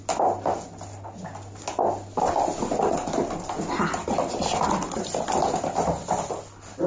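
Corgi puppy, about seven weeks old, making small play sounds while it tugs and chases a toy, its claws clicking and skittering on a laminate floor. A person's voice joins near the end.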